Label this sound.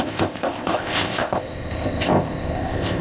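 meat mallet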